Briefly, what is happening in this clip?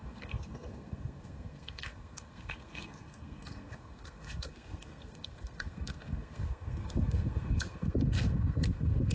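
A cordless impact wrench runs in four short bursts, one for each lug nut, loosening the nuts on a car's front wheel. Scattered clicks and clinks of the jack handle, the tool and the nuts come before and after the bursts.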